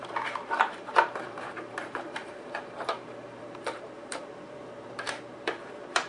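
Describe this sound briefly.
Scattered clicks and light rattles of hands handling wires, connectors and parts inside an RC model truck's cargo bed.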